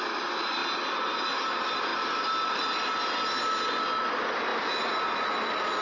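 Loaded freight train passing close by as its rear distributed-power locomotive, a GE ES44DC, rolls past. The loud, steady sound of steel wheels on rail carries thin, high squealing tones, the strongest of which holds for a few seconds and then fades.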